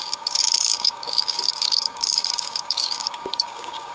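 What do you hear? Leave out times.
Light crackling and clicking of kitchen handling as a can of milk is emptied into a plastic mixing bowl, with plastic being handled.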